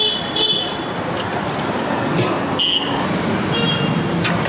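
Steady street traffic noise, with a few short high-pitched beeps and several sharp clinks of steel utensils, the last clinks coming close together near the end.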